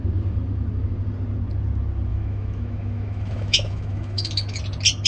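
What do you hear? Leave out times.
Caged lovebirds chirping.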